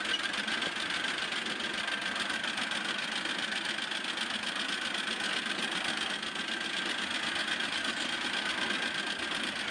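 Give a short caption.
Miniature 5-inch gauge 0-6-2 live steam locomotive running steadily along the track, a fast continuous mechanical chatter that holds an even level throughout, with a faint steady high tone over it.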